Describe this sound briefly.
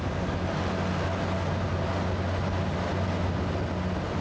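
Auto rickshaw engine running steadily through a hole-riddled exhaust, a loud low growl echoing off the tunnel walls.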